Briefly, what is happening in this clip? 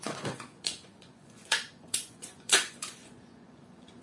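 A stiff clear plastic blister pack holding a laptop memory stick being cut open with scissors and pried apart. It gives irregular sharp clicks, snaps and crackles of the plastic.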